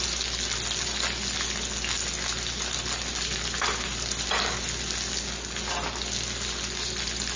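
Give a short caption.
Corn tortillas soaked in birria consommé sizzling steadily in a hot griddle pan as quesabirrias fry, with a few faint taps as shredded beef is laid on top.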